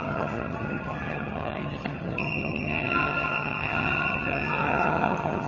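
Scoreboard buzzer sounding one steady high tone for about two and a half seconds, starting a little before halfway through, marking the end of a wrestling period. Spectators' voices go on underneath.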